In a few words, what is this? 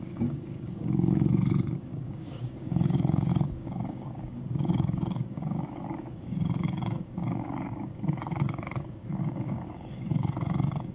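cat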